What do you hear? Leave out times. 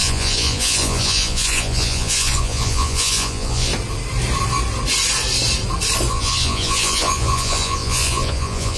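Water buffalo being hand-milked.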